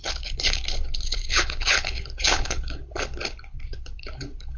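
Foil wrapper of a football trading-card pack being torn open and crumpled in the hands: a quick run of sharp crackling rips and crinkles that thins out near the end.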